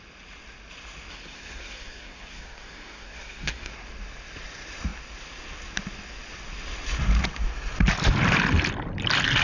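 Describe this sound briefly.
Whitewater rapid rushing around a kayak.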